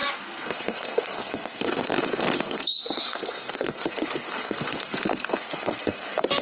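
Irregular patter of raindrops, many sharp ticks, with a brief high steady tone about two and a half seconds in.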